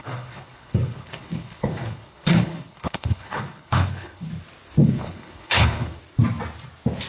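Footsteps on a bare hard floor in an empty building, low thuds about two a second, with a couple of sharper cracks.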